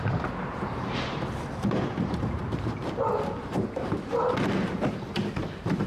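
Plastic wheel-arch liner and under-tray being prised and pulled loose, giving sharp knocks and clacks of plastic and clips. A few short pitched yelps come in the second half.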